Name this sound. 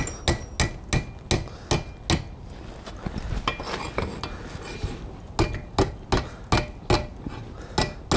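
hammer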